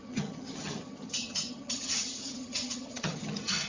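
Steel tubing and hand tools clattering on a perforated steel welding table: about ten sharp metallic knocks and rattles as pieces are picked up and set down, over a steady low hum.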